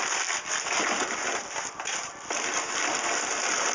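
Packing paper and bubble wrap crinkling and rustling as parts are lifted out of a cardboard mailing box, with a couple of sharper crackles about two seconds in.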